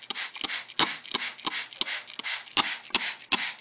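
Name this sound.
spray bottle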